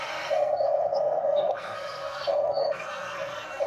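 Huina remote-control excavator's small electric motors and gearboxes whining as the boom and bucket are worked, switching back and forth every second or so between a lower drone and a higher, hissier whine as different functions start and stop.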